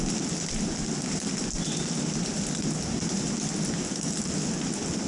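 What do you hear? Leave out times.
Rain falling and dripping on the forest floor: a faint steady hiss with scattered sharp ticks of drops.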